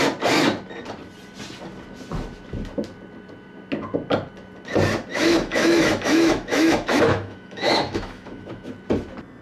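Cordless drill driving screws into the cabinet's wooden trim, running in short bursts: three in quick succession at the start, then a run of shorter bursts from about four seconds in, with a last one near nine seconds.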